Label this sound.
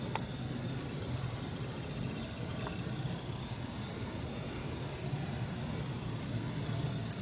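bird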